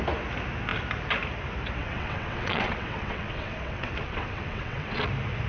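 Metal casing and front panel of a TOA amplifier being handled and lifted off the chassis: a few short clinks and knocks, the loudest about two and a half seconds in, over a steady low background noise.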